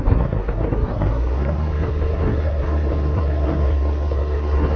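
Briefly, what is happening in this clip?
Morgan Super 3's Ford 1.5-litre three-cylinder engine running on the move, its note dipping and rising slowly, under heavy wind rush across the open cockpit and microphone.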